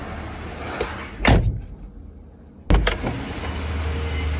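Car door shut with a loud slam about one and a half seconds in, after which the cabin is muffled and quiet. A sharp clunk about three seconds in lets the outside noise back in, and a steady low hum starts soon after.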